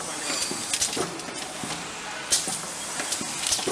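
Rotary aluminium Nespresso capsule filling and sealing machine running: pneumatic cylinders cycle with a short hiss of air about every second and a quarter, over a steady machine noise.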